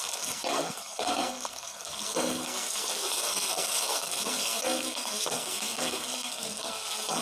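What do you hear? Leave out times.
Chopped onions and green chillies sizzling in hot oil in a kadhai, stirred with a steel spatula that scrapes and knocks against the pan now and then.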